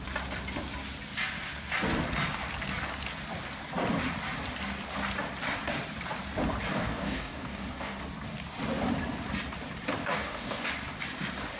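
High-reach demolition excavator's engine running steadily while it breaks concrete out of a silo wall. Irregular crashes and rattles of concrete breaking and falling come every second or two, the loudest about ten seconds in.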